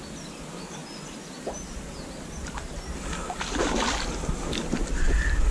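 A small carp splashing at the pond's surface about three and a half seconds in, one short splashy burst. A low rumble swells near the end.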